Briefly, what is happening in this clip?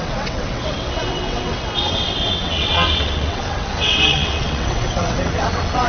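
Busy city street traffic with background chatter of voices and vehicle horns sounding.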